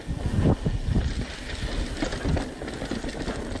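Alloy Santa Cruz Bronson V3 mountain bike rolling fast down a dirt and gravel trail: tyres rumbling over stones with irregular rattles and knocks from the bike over the bumps, loudness rising and falling with the terrain.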